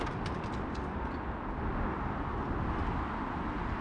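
Street ambience with a steady rumble of road traffic. A quick run of sharp light clicks comes in the first second or so.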